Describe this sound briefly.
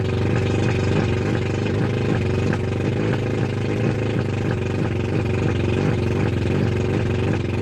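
1989 Mercury 100 two-stroke outboard engine running steadily at a fast idle of roughly 1200–1400 RPM, out of the water on its trailer and cooled by a garden hose.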